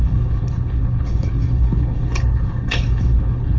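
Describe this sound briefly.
Toiletries being handled on a bathroom counter: a toothpaste tube and toothbrushes moved around a stainless steel tumbler, giving scattered light clinks and knocks.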